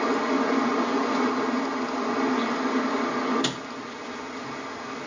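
Steady buzz and static from the speaker of a 1960s Marconi portable vacuum-tube TV. About three and a half seconds in there is a single sharp click of the rotary channel selector, and the noise drops quieter.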